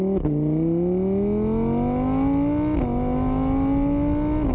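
An engine accelerating through the gears: a steady note climbs in pitch, drops back at a gear change about half a second in and again about three seconds in, then holds nearly level with a small dip near the end.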